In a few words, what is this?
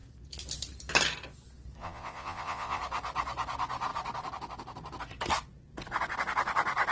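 stylus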